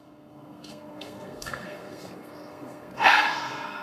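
Steady hum of a MaxVac extraction unit running near full power, swelling slightly. About three seconds in comes a short, loud, breathy huff.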